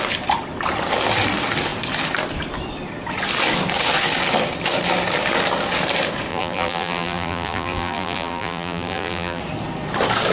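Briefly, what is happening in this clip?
Hands rubbing and sloshing a plastic-wrapped packet in a plastic bucket of soapy water, with splashing and the plastic wrapping crinkling.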